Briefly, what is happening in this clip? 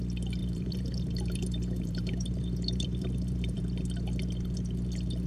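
Aquarium pump humming steadily under a dense crackle of small air bubbles, heard from inside the tank through a GoPro's waterproof housing.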